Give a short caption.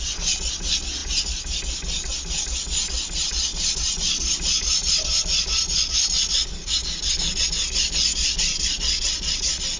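Shun chef knife's steel edge scraped back and forth on a wet Naniwa Chosera whetstone in quick, even sharpening strokes, a steady gritty rasp.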